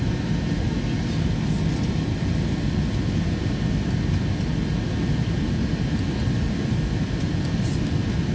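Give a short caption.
Steady cabin noise of a jet airliner heard from a passenger seat: a continuous low rumble of engines and airflow, with a faint steady whine above it.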